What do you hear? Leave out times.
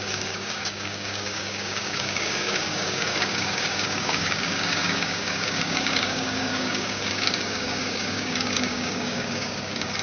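Vintage Märklin H0 model trains running on stamped-metal M-track: a steady rattle of wheels on the metal rails with scattered clicks, over a constant electric hum.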